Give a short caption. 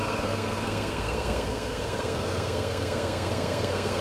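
Motorcycle engine heard from the rider's own bike under way.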